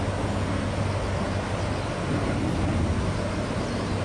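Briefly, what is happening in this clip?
Steady low drone of a passing container ship's engine, under a rushing haze of wind and water.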